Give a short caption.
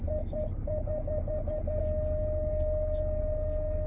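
2019 Chrysler Pacifica's parking-sensor warning chime while reversing.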